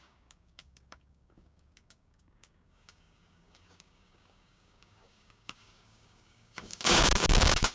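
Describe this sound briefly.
Small ground fireworks going off on concrete.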